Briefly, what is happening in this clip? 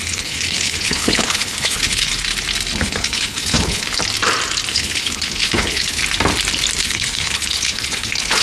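Chunks of fish frying in hot oil in a pan: a steady sizzling hiss with scattered sharp pops and crackles.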